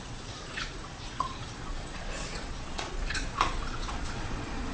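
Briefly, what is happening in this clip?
Close-miked chewing and crunching of fried food.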